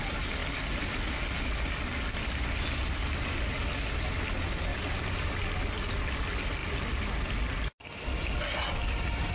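Fish pieces frying in masala in a large aluminium pot, a steady sizzling hiss over a low rumble. After a short break near the end, a steel ladle scrapes once through the pot.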